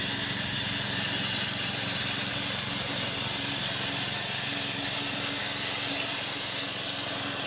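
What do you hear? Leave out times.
Small petrol engine of a homemade walk-behind grass cutter running steadily as the machine is pushed through tall grass.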